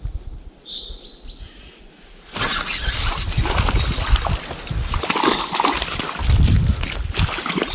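A small bird chirps once. Then, about two seconds in, loud rustling and scraping with small knocks starts suddenly as a jacket sleeve rubs across the chest-worn camera's microphone during a cast with a spinning rod.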